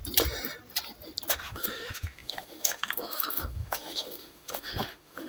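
Footsteps crunching irregularly on a stony gravel trail, mixed with rubbing and knocking from the phone handled while walking.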